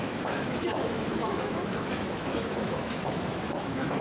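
A luggage trolley carrying a plastic dog transport crate rolling over a tiled floor, with a steady clatter and many small knocks from the wheels and the rattling crate. People are talking in the background.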